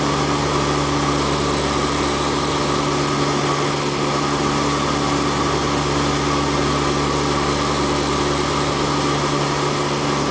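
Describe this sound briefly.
Antonov An-32's twin turboprop engines and propellers droning steadily, heard inside the cockpit in flight.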